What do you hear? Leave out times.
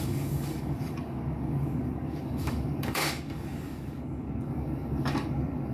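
Hard plastic and metal printer parts of an HP LaserJet Pro M501 being handled by hand.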